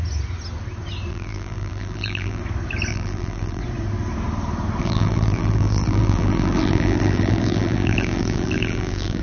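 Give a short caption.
Common tailorbirds at their nest giving short, high chirps, some falling in pitch, repeated irregularly, as the adult feeds the chicks.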